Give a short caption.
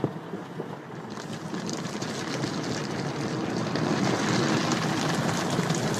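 Car wash running.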